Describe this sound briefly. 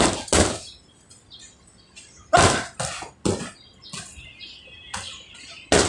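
Boxing gloves smacking focus mitts during pad work.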